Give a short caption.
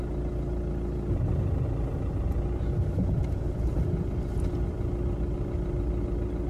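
Car engine idling, heard from inside the cabin.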